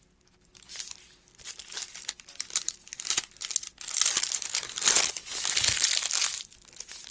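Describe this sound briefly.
Plastic wrappers of 2015 Gridiron Kings football card packs being torn open and crinkled by hand.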